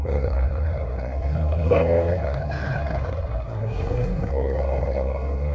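Deep, rumbling growling from large Lycan Shepherd dogs squaring off face to face, swelling about half a second in with a sharper snarl a little later. It is a warning growl: an adult male correcting a younger dog over food.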